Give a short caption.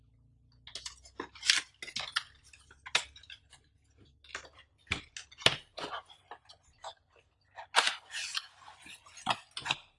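Cardboard box and clear plastic packaging handled by hand during an unboxing: scattered taps, clicks and scrapes of cardboard and a plastic tray.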